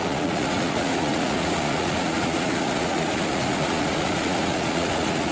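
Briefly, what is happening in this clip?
Steady rush of a low waterfall pouring into its plunge pool.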